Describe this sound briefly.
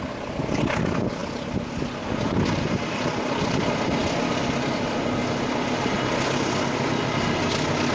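Diesel locomotive and its passenger carriages crossing a steel trestle railway bridge: a steady, loud rumble of the engine and of the wheels on the rails.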